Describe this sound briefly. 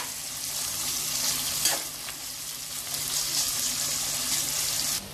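Sliced onions sizzling in hot oil in a pressure cooker as they are stirred, the spoon knocking and scraping against the pot several times.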